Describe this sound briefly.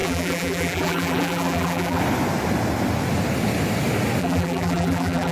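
Ocean surf breaking onto a sandy, rocky beach: a continuous rush of waves that swells and eases slowly as each set comes in.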